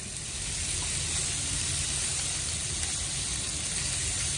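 Pork belly chunks sizzling in hot oil in a stainless steel pan as they are seared. The sizzle grows louder over the first second as more pieces go in, then holds steady.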